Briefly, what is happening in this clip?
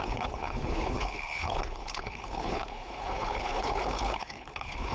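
Propain Tyee mountain bike riding fast down a dirt and gravel trail, heard through a camera mounted on its frame: continuous tyre roar on the loose surface, with the chain and frame rattling and knocking over bumps.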